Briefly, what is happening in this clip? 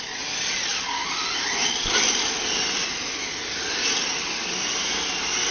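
Electric motors and gears of radio-controlled model cars whining at high pitch, rising and falling again and again as the cars speed up and slow down, with tyre noise on bare concrete.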